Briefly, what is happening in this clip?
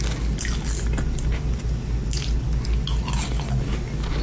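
Close-miked chewing of a mouthful of Big Mac and French fries, with wet mouth clicks and smacks.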